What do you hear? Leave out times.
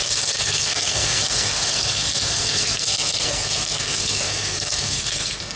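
Butter melting and sizzling in a hot frying pan, with scattered clicks and scrapes as a silicone spatula pushes it around.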